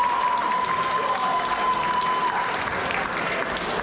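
Crowd applauding at the close of a boxing bout, a dense patter of many hands clapping. A steady high tone runs under it and stops about two and a half seconds in.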